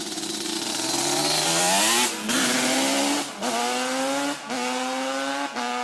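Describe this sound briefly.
1990 Yamaha Banshee's twin-cylinder two-stroke engine, on T6 expansion-chamber pipes, accelerating hard up through the gears.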